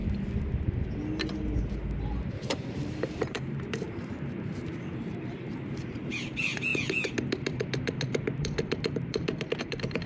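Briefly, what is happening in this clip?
Hatchet chopping and shaving a wooden stick on a chopping stump.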